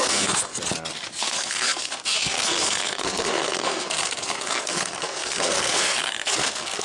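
Styrofoam packing insert being pried and broken apart to free a gun wedged tightly in it: a dense run of crackling and crunching with many sharp clicks.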